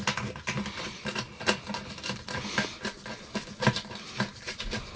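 Irregular small clicks, knocks and rubbing as hands and a flashlight work parts inside a race car's rubber fuel-cell bladder.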